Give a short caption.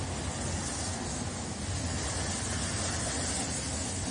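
Intermodal freight train, hauled by two electric locomotives with a Siemens Vectron among them, approaching and passing at speed.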